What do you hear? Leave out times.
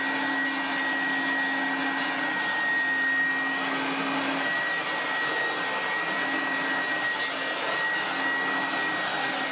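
1990s Goblin Laser 2500 Plus upright vacuum cleaner running steadily with a high whine, being pushed over a carpet rug.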